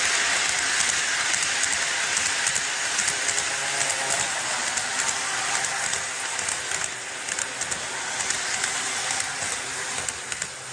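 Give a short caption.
N-scale model electric trains running along the layout track.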